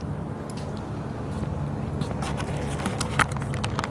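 Handling noise from a camera being picked up and carried: scattered clicks and rustles over a steady low hum.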